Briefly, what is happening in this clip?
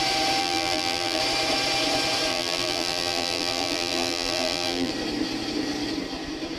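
10-inch benchtop bandsaw, geared down with a speed reduction kit for metal cutting, starting up and sawing through 1/8-inch metal plate.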